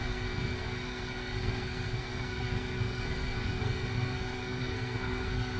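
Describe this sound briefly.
AJS Tempest Scrambler 125's single-cylinder four-stroke engine running steadily at cruising speed, with wind rushing over the microphone.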